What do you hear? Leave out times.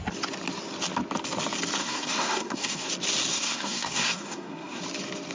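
A cardboard box of binoculars being opened by hand: irregular rustling, scraping and tearing of the packaging, with a few light knocks and clicks.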